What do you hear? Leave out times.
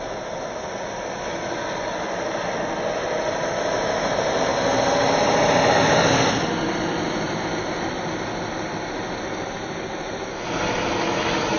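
Electric drivetrain of a 1/10-scale RC crawler on an SCX10 III chassis running, a steady motor-and-gear hum under a hiss.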